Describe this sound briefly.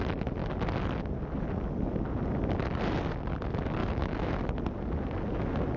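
Wind buffeting a camera microphone during a parachute descent under an open canopy.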